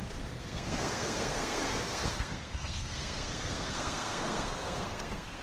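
Small river waves washing and breaking onto a rocky pebble shore, surging and easing, with wind buffeting the microphone in a low rumble.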